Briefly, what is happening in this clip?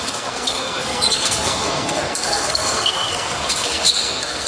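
Épée fencers' feet stamping and lunging on a piste over a wooden floor, with repeated thuds and knocks and occasional short high blade rings, over background voices echoing in a large hall.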